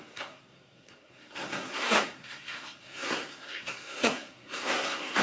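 A kitchen freezer drawer being opened and handled while bagged chicken is packed in: a run of sliding, bumping and plastic-rustling noises, the loudest about two seconds in.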